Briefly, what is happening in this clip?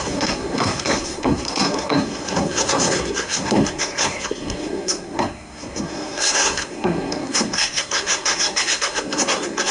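A sheet of paper rustling and rubbing as it is worked between the slitting saw's teeth and the workpiece to touch off the saw, with scattered light clicks of hand handling.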